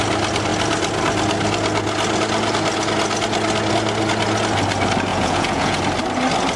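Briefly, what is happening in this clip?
Bulldozer's diesel engine running steadily with a deep, even drone.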